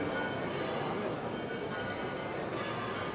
Sevilla, Provinz Sevilla, Spanien - Sevilla - Basilica de la Macarena - white night
Inside the Basilica de la Macarena during the white night. The sound of people inside the Basilica talking.
international city sounds - topographic field recordings and social ambiences
Sevilla, Spain, October 2016